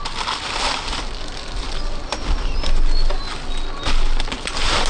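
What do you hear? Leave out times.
Thin plastic bag rustling and crinkling in irregular bursts as it is handled, with scattered sharp clicks.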